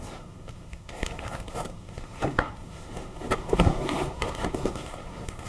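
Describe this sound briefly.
Plastic bags and packing material crinkling and rustling in the hands as accessories are unwrapped and lifted out of a cardboard box, with scattered light crackles.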